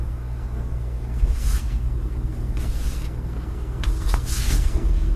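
Steady low hum with a few short hisses, about one and a half, two and a half and four and a half seconds in.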